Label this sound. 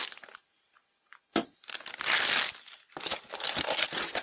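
plastic bag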